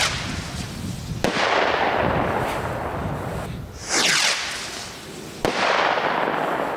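Two small stick rockets launching one after the other. Each takes off with a short whoosh that falls in pitch, then bursts about a second and a half later with a sharp bang and a fading echo.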